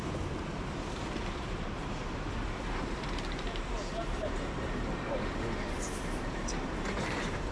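Steady background noise of a large terminal hall: a low even rumble with faint voices of passers-by now and then.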